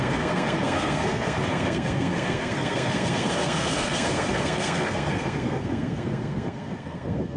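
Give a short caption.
Freight train passing close by behind an electric locomotive: the rumble builds and peaks as the locomotive goes past.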